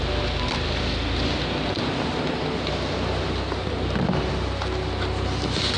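Sharp clicks and knocks of a solar panel and its folding metal stand being handled: two single clicks, then a short clatter about four seconds in, over a steady low rumble. A brief scuff of clothing against the microphone near the end.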